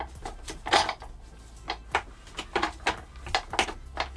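Plastic and metal parts of a Mainstays office chair knocking and clicking as the corrugated plastic cover is worked onto the backrest upright. A series of sharp clicks, the loudest about a second in, with a quick run of them near the end.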